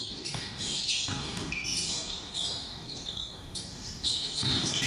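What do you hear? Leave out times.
Basketball game sounds in a large, echoing gym: a ball bouncing on the hardwood floor, sneakers squeaking as players cut, and players shouting to each other.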